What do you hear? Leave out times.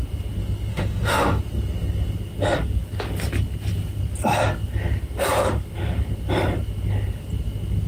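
A man breathing hard and sharply through an ab workout of leg raises.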